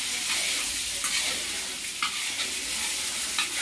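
Chicken frying in masala in a large kadai, sizzling steadily while a spatula stirs it, with a few sharp scrapes and knocks of the spatula against the pan.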